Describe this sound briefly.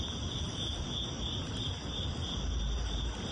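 Crickets chirring steadily in a high, pulsing drone over the low rumble of a bicycle rolling across a concrete floor.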